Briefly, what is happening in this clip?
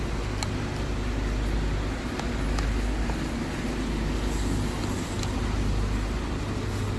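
City traffic on a wet road: a steady low engine rumble from buses and cars.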